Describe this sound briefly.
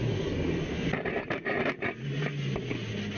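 Micro banger car's engine heard from inside the stripped cabin, revving up and falling back again and again as it is driven hard.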